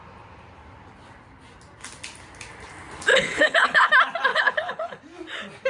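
A mouthful of water spat and sprayed out of a man's mouth, a short spluttering splash about one and a half seconds in, followed by people laughing.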